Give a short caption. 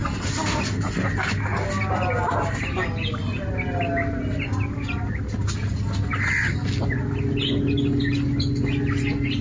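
Chickens clucking on and off, with small birds chirping and a steady low hum underneath.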